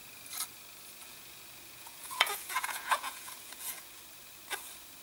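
Hands handling a large coin in its clear plastic capsule over a cardboard box with packing paper: a scatter of short clicks and crinkles, busiest between about two and three and a half seconds in, with single clicks before and after.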